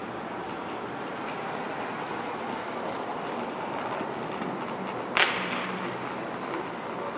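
Steady noise of city traffic on a busy street below, with one sharp bang about five seconds in that dies away quickly.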